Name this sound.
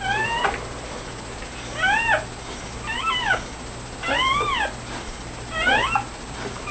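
puppy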